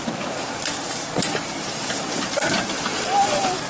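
A handful of scattered sharp snaps and knocks as a freshly cut pine Christmas tree is heaved onto a red metal cart, its branches and trunk knocking against it; a brief voice sound near the end.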